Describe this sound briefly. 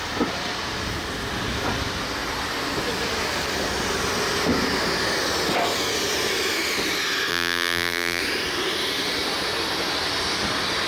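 Steam locomotive venting steam.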